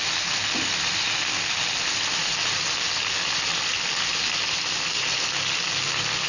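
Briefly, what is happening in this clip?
Masala-coated chicken 65 pieces shallow-frying in hot oil in a nonstick pan: a steady, dense sizzle with fine crackles of spitting oil.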